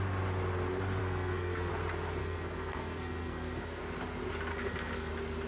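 A rally car's engine fades after going past, its note falling a little and then settling into a distant steady drone. Faint ticks are scattered through it, with one sharp click about two and a half seconds in.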